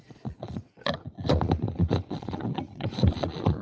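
Handling noise from a handheld microphone being picked up and moved: a close run of irregular knocks and thumps with heavy low bumps.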